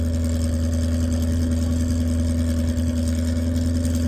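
A vehicle engine idling: a steady, unchanging low drone with an even hum above it.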